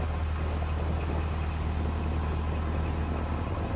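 Narrowboat's diesel engine running steadily as the boat moves along, a low even drone.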